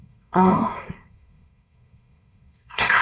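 A spray paint can being handled: a quick, dense run of clicks and knocks near the end, after a spoken 'oh' and a stretch of near silence.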